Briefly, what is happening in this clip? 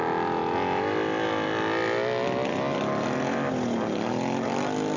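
Quad ATV engine under hard throttle in a mud pit.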